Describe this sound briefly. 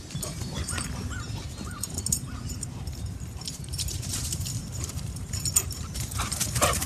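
Two dogs playing rough together on grass.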